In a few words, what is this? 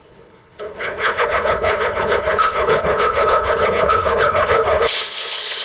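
angle grinder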